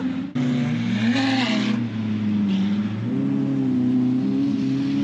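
Car engine running at low speed with a slow rise and fall in pitch as the throttle is worked, cutting out briefly about half a second in before picking up again with a quick rise in revs.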